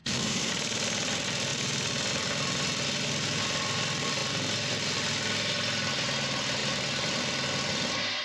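Pneumatic impact wrench hammering steadily as it tightens the blade-mounting nut on a Land Pride RCR1260 rotary cutter. It starts suddenly and winds down near the end as the trigger is let go.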